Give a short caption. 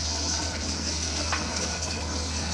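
Excavator-mounted Aura bucket crusher running, with a steady hiss of crushed demolition rubble pouring from its jaws onto the pile over the excavator's steady diesel engine hum.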